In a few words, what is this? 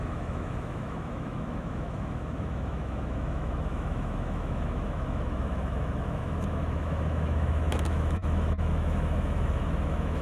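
ship engine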